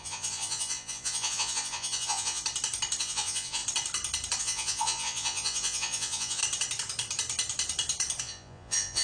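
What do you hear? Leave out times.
Scattered clinks and knocks of tableware.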